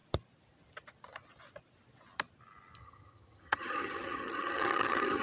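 Sharp taps and lighter ticks of fingers working a phone's touchscreen, three of them clear. About three and a half seconds in, a steady rushing noise from the news clip playing on the phone comes in and holds.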